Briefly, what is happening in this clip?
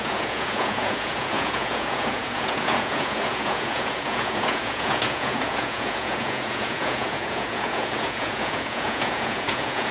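Steady hiss from a gas burner heating an aluminium stovetop moka pot, with scattered sharp ticks, as the water heats and the coffee starts to rise up the pot's central column.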